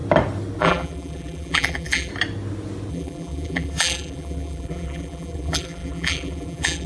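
A metal knife clinking and tapping against a small glass bowl and a glass plate as butter and cheese are set out: a string of sharp clinks, the loudest about four seconds in. A faint steady low hum runs underneath.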